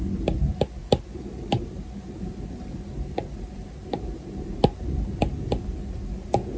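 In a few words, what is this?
stylus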